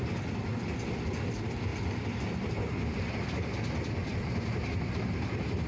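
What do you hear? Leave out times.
Stationary rock crushing and screening plant running under load: the steady loud rumble and clatter of conveyors carrying crushed stone, vibrating screens and a cone crusher.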